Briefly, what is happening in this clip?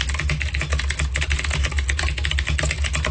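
Fast continuous typing on a Womier K66 hot-swap mechanical keyboard with unlubed Gateron Blue clicky switches: a dense clatter of key clicks.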